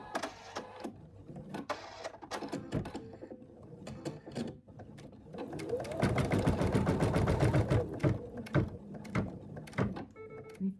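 Embroidery machine stitching, a rapid stream of needle strokes in uneven runs, loudest a little past the middle, then stopping shortly before the end.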